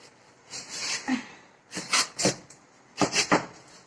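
Footsteps in chappals (flip-flop sandals): a handful of short slaps from about two seconds in, several coming in quick pairs.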